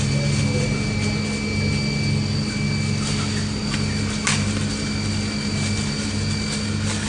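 Steady low background hum with a continuous thin high-pitched whine, and a single sharp click about four seconds in.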